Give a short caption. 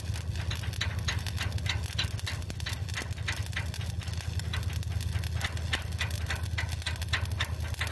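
Stick (shielded metal arc) welding overhead on steel plate: the arc crackles steadily as the electrode burns. Under it runs a steady low hum.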